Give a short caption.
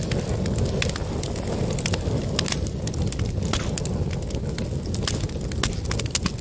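Wood fire crackling: frequent sharp snaps over a steady low rumble of burning.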